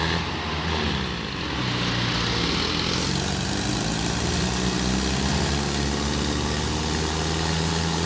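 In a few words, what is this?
tractor engine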